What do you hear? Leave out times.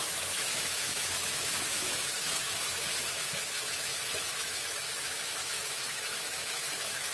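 Red chilli paste with onion and ginger-garlic paste sizzling steadily in oil in a frying pan as it sautés down into the curry masala.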